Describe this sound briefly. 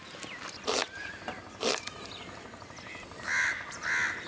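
Kitchen knife knocking on a plastic chopping board as a red onion is sliced, a few separate sharp clicks.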